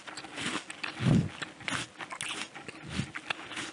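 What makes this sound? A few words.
apple eating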